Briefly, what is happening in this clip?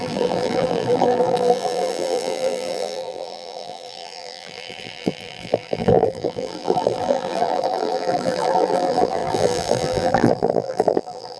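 Underwater sound picked up by a submerged camera: muffled water rushing and gurgling that swells and fades, with several sharp knocks and clicks scattered through it.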